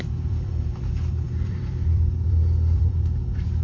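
A steady low rumble with a hum under it, growing a little louder about halfway through, and a faint tick near the start.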